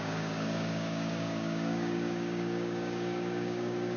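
A boat's outboard motor running steadily under way, its pitch edging up slightly about halfway through.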